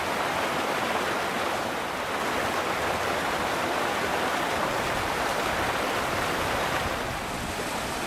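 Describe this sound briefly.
Small mountain stream rushing over rocks, a steady rush of water.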